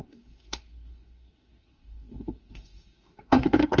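A clear acrylic stamp block being handled on a craft desk: a couple of sharp light clicks early, a soft scuffle, then a quick cluster of louder clattering knocks near the end.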